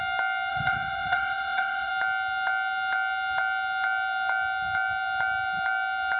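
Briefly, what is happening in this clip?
Japanese level-crossing alarm ringing a rapid, steady repeated ding.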